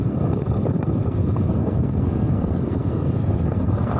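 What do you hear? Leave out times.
Wind rushing over the microphone with a motorcycle engine running underneath, heard from the pillion seat while riding. A steady loud roar.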